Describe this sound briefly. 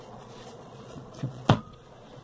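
Hands handling a small craft hat of ribbon and lace while hot-gluing it: light scratching and rustling over a steady low hum.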